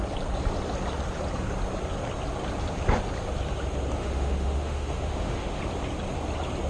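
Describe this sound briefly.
Steady rushing of a flowing creek.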